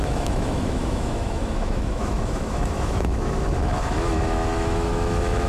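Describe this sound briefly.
Yamaha R15 V4's 155 cc single-cylinder engine under hard acceleration.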